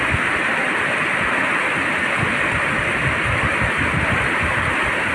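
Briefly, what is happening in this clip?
Steady rushing of river water.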